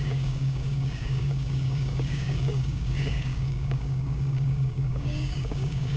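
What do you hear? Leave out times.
Steady low rumble of a bicycle rolling over a sandy dirt trail: tyre noise and wind buffeting the bike-mounted camera's microphone.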